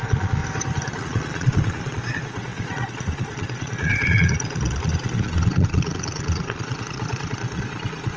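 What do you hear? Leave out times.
A small engine running steadily with a fast low throb.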